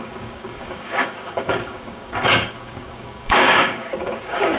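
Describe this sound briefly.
Nail gun driving nails into 2x4 window framing.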